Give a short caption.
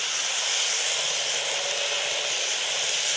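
N-gauge model electric train running past on its track, a steady rolling rush with a faint motor whir.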